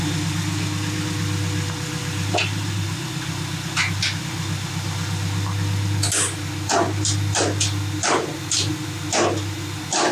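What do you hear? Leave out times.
Honda Civic SiR's B20B VTEC four-cylinder engine idling steadily.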